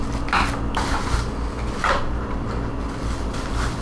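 Plastic wrapping and cardboard rustling as puzzles are lifted out of a cardboard shipping box. There is a sharp rustle about half a second in and another about two seconds in, with quieter handling between and after.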